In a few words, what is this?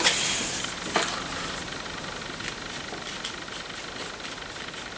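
palette knife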